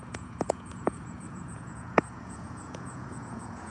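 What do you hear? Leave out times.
Small waves lapping against a seawall.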